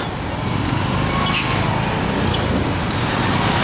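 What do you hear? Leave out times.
Small motorcycle engine running with road and traffic noise, heard from the pillion seat of a moving boda boda motorcycle taxi.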